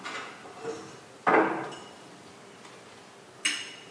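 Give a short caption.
Laboratory glassware being handled and set down on a bench: about six sharp clinks and knocks.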